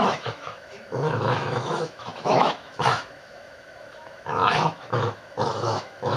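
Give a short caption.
A small dog growling in repeated short bursts as it mounts and tussles with a pillow.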